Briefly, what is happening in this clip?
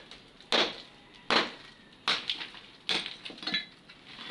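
Broken concrete and hollow-block pieces knocking and clinking against each other and the concrete tomb ledge as they are pulled out of an opened tomb niche by hand.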